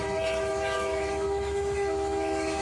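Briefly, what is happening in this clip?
Union Pacific diesel locomotive's air horn sounding for the grade crossings: a blast, a brief break and another blast.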